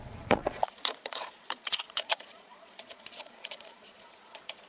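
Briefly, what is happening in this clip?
Bubbles fizzing in a rust-removal bath.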